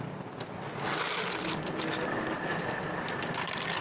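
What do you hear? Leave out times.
Crackling and crinkling of thin plastic being handled as cat food is dispensed, in irregular bursts.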